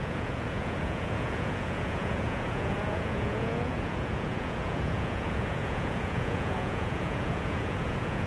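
Waterfall rushing: a loud, steady noise of falling water.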